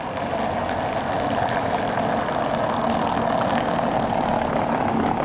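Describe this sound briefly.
A road vehicle passing close on a cobbled street.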